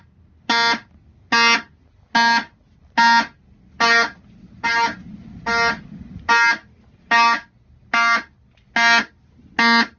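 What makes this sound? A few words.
fire alarm horn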